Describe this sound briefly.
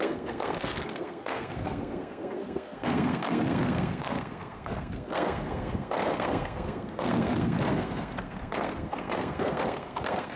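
Many fireworks going off at once, rockets and aerial shell bursts, in a dense, unbroken run of bangs and crackling.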